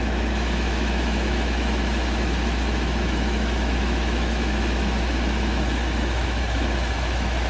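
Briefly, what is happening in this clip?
A soft-serve ice cream truck's onboard generator running steadily with a deep, even hum.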